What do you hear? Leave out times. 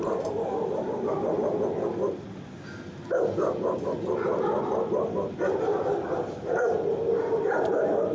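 Dogs barking in a shelter kennel block, in long dense stretches broken by a few short pauses.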